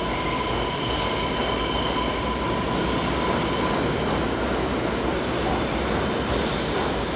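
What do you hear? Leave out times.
An R142A subway train accelerating out of a station.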